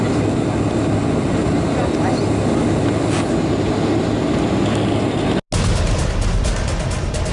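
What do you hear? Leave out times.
Cabin noise aboard a Boeing 747 taxiing after landing: a steady rumble from the jet engines and airframe.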